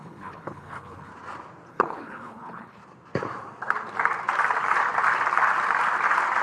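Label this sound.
tennis match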